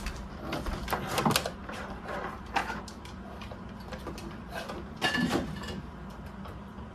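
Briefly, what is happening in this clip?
Scattered light clicks, taps and knocks of cables and plastic fittings being handled on a desk while a ring light's power cord is plugged in, over a faint steady low hum.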